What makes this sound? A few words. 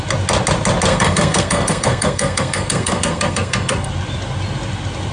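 spoon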